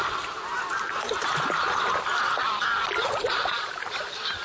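A flock of geese honking, with many overlapping calls.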